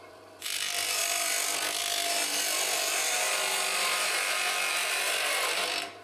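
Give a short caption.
VEB Galvanotechnik double-ended bench grinder running with a steady motor hum, a workpiece pressed to the wheel in three long spells of grinding, the first broken up into several short touches, with pauses in which only the motor hums.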